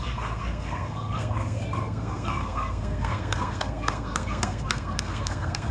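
A dog barking now and then over background chatter, with a quick run of sharp taps in the second half.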